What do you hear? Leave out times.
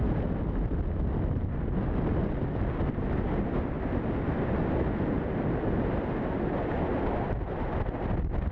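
Steady wind noise buffeting the microphone, a low rumble, on the deck of a ship under way.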